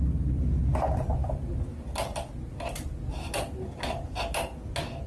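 Light, irregular clicks and taps from handling a plastic impulse sealer: about ten small knocks over a few seconds, after a low rumble that fades about a second in.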